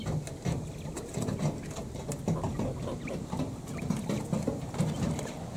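Outdoor ambience: an uneven low rumble of wind buffeting the microphone, with many small scattered ticks and rustles from quail moving about and pecking in the grass.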